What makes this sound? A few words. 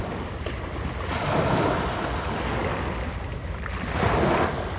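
ocean waves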